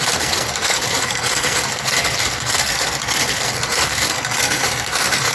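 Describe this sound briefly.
Brother KG-93E motorised garter carriage running along the knitting machine's needle bed.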